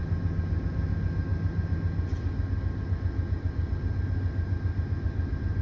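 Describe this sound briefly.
Amtrak GE P42DC diesel locomotive idling while the train stands still.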